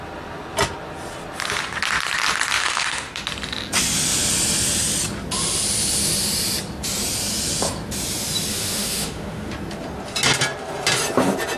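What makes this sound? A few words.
spray can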